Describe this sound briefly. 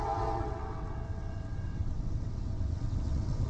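CSX freight locomotive's multi-chime air horn sounding five blasts: a short one, three long ones.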